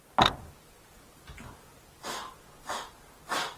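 A heavy cast-iron bench vise knocks once, sharply, on the wooden workbench top as it is handled, about half a second in. Four soft rustling swishes follow in the second half.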